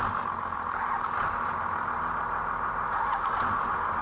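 Heavy machine's diesel engine running loud and steady, with a few light clicks and knocks over it.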